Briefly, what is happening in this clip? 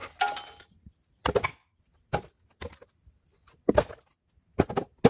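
Short cut log pieces tossed onto a pile one after another: about fifteen wooden clunks and knocks at irregular intervals, some doubled as pieces hit each other.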